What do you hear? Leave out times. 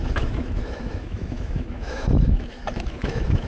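On-One Codeine 27.5 mountain bike descending a rocky dirt trail: tyres rolling and crunching over dirt and rock, with steady rattling and clicking from the bike.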